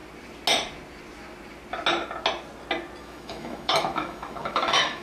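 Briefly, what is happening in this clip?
Kwangjuyo glazed ceramic plates clinking as they are set down and stacked on one another.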